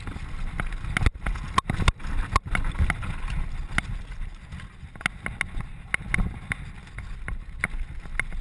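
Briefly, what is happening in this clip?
Mountain bike descending a rough dirt forest trail: a fast, irregular run of sharp rattles and knocks from the bike over bumps, over a steady low rumble of tyres and wind.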